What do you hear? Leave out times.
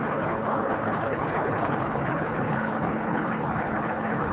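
Animal feed pellet plant machinery running.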